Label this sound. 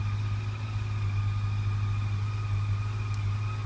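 motorcycle engine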